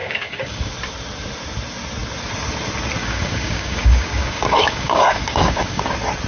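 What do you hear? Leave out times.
Meat sizzling in an aluminium pot over a wood fire.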